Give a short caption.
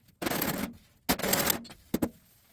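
Angle grinder spinning a five-inch disc against the sheet-steel fender, run in bursts to work down stretched high spots.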